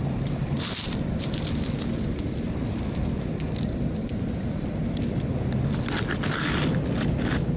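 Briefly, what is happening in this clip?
A hand sifting through a pile of loose seashells, the shells scraping and clinking against each other in irregular scattered clicks over a steady low rumble.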